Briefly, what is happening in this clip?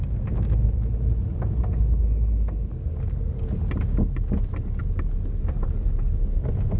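Car cabin noise while driving over a rough, broken asphalt road: a steady low rumble of engine and tyres with frequent small clicks and knocks.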